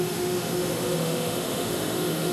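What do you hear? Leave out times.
CNC vertical machining center milling a metal mold core with a small end mill: a steady spindle whine over cutting noise, with a few held tones that shift slightly as the tool moves.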